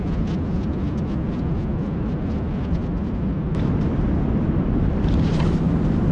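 Wind buffeting the microphone: a steady low rumble, with a brief louder whoosh of hiss about five seconds in.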